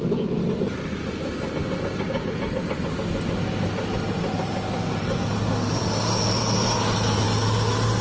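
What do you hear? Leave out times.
Shantui SD16L crawler bulldozer's diesel engine running under load while its steel tracks clatter as it travels and pushes earth.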